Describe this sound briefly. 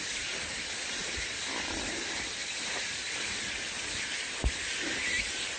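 Footsteps on a dirt and gravel trail, under a steady high-pitched hiss of outdoor ambience.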